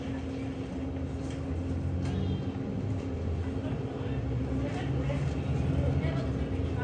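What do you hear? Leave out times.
Inside a city bus under way: the drivetrain's low rumble with a steady hum, swelling as the bus pulls away and again later, and a few brief rattles of the cabin fittings.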